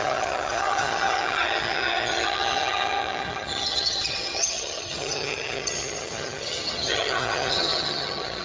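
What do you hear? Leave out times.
Live basketball game court sound in a large gym: a ball bouncing on the hardwood floor and players' and coaches' voices calling out, echoing through the hall.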